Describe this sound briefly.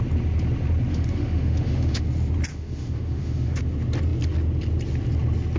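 An engine running steadily, a loud low rumble, with scattered light clicks over it.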